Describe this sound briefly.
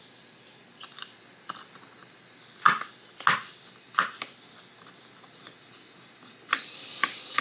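A few short, sharp clicks and taps, spaced out with near silence between.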